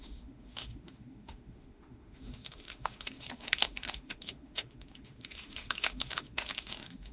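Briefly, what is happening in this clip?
A stack of 2013-14 O-Pee-Chee hockey cards being flipped through by hand.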